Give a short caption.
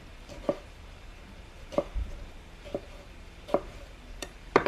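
Knife slicing tomatoes on a wooden cutting board.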